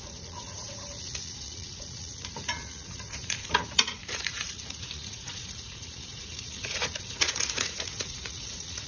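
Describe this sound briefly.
Butter sizzling and bubbling as it melts in a large nonstick frying pan, stirred around with a fork, the first step of a cheese sauce.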